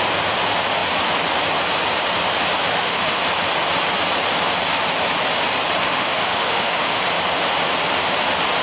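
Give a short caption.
Smith River rapids: fast water rushing over rocks in a steady, loud whitewater rush.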